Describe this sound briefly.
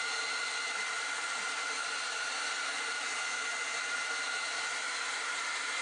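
Handheld hair dryer with a comb attachment running steadily as it blow-dries a wig's hair.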